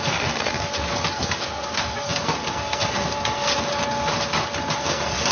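Photocopier running, scanning and feeding out printed sheets: a steady mechanical hum under a fast clatter of small clicks.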